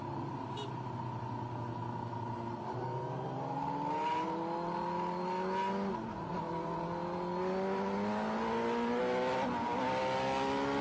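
Sport motorcycle engine heard from on board at speed: steady at first, then revving up hard from about two and a half seconds in, dropping sharply at a gear change a little past halfway and climbing again, with wind rush on the microphone.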